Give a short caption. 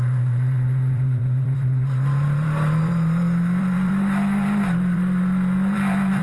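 Onboard sound of a Skip Barber single-seater formula race car's engine under hard acceleration at a race start.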